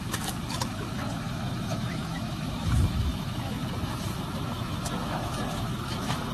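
Vehicle engine idling steadily as a low hum. It is joined by a few faint clicks about half a second in and a short low thump a little past the middle.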